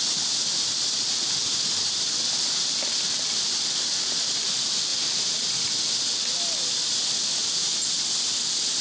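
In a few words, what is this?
insects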